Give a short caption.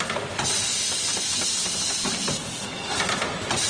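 Hot melt glue stick packing machine running: a steady hiss.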